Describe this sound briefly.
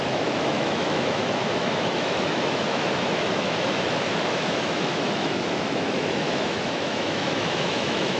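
Steady rushing wash of surf on a beach, with no single waves standing out.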